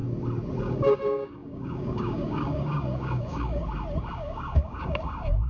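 Fire truck's siren on a fast yelp, rising and falling about three times a second, heard from inside the cab over the truck's engine running. There is a short blare about a second in and two thumps near the end.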